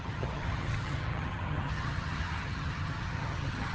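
Steady outdoor background noise with an uneven low rumble and a hiss, typical of wind buffeting the microphone.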